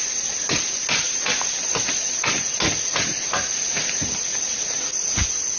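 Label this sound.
wood chopping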